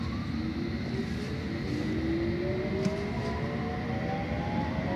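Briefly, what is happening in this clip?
London Underground S7 Stock train pulling away, heard from inside the carriage: the traction motors give a whine that rises steadily in pitch as it gathers speed, over a steady rumble of wheels on rail.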